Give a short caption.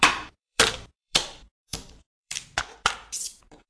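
Small hard-plastic toy parts being handled, clacking against each other and tapped down onto a table: a rapid, irregular string of short sharp clicks and knocks.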